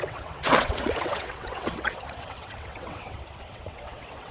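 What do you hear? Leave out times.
Shallow river water splashing and sloshing as a bamboo polo fish trap is plunged down into it while someone wades.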